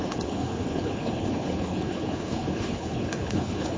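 Steady room noise with a low hum from the ventilation, with a few faint, scattered clicks.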